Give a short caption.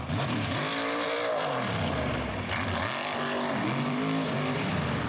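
Mega truck engine running hard through a run on a dirt track, loud throughout, its pitch rising and falling again and again as the throttle is worked.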